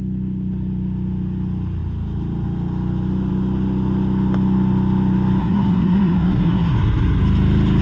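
A motor vehicle engine running at a steady pitch, growing gradually louder.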